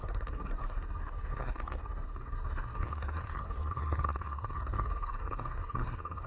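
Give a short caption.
Outrigger fishing boat's engine running steadily with a constant whine and low rumble, under wind and rushing sea.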